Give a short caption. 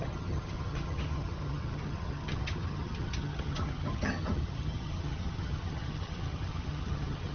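Fishing boat's engine running steadily with a low, evenly pulsing rumble, with a few sharp knocks and clatter on deck as longline gear and halibut come aboard.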